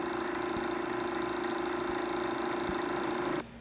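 A steady machine-like hum with one constant pitched tone, from a film clip's soundtrack played on the computer; it starts and stops abruptly, cutting off a little before the end.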